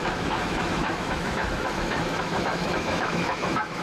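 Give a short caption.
Steam locomotive whistle: one long blast.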